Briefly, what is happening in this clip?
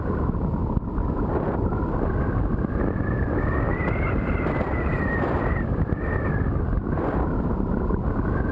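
Electric motor and propeller of a Multiplex EasyStar foam RC plane, heard from a camera on board.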